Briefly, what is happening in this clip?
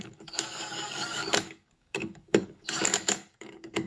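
Cordless power tool turning a 10 mm socket in short trigger bursts, running down the three bolts of a snowmobile flywheel's starter pulley.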